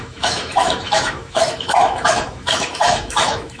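A dog lapping water from a bowl, in a steady rhythm of about three laps a second.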